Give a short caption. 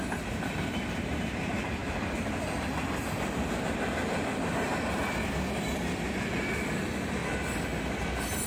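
Freight cars of a Union Pacific manifest train rolling past at close range: a steady, loud rumble and clatter of steel wheels on the rails.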